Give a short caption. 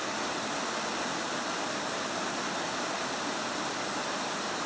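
River rapids: fast whitewater rushing over rocks, a steady, even noise of running water.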